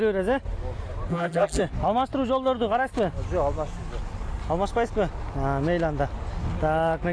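Speech over a steady low rumble.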